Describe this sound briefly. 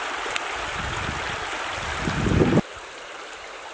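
Shallow river water running over rocks, a steady rushing.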